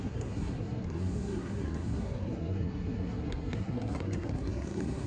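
Steady rush of a fast river running through rapids, with a few faint clicks.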